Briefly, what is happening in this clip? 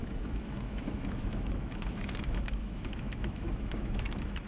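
Steady road and engine noise inside a car driving on wet pavement in heavy rain, with rain hitting the windshield.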